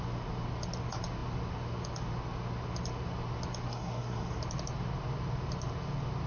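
Scattered clicks of a computer mouse and keyboard, a dozen or so short, sharp clicks with some in quick pairs, over a low steady hum.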